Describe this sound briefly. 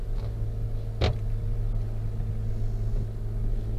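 Boat's outboard motor running steadily at slow trolling speed, a constant low hum.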